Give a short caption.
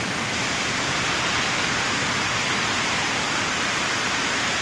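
Steady hiss of heavy rain falling over buildings and trees.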